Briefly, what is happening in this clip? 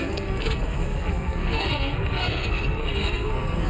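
Electric motor and gears of a WPL Toyota FJ40 RC crawler whining as it crawls over dirt and twigs, the pitch rising and falling with the throttle, over a steady low rumble.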